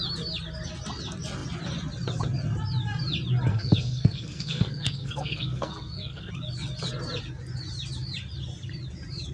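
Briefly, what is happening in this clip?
Many small caged birds chirping continuously, a rapid run of short high chirps that fall in pitch, over a steady low hum, with a few knocks and rustles from the birds moving about.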